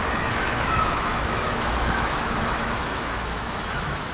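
Outdoor city street ambience: a steady low rumble of traffic with wind noise on the microphone.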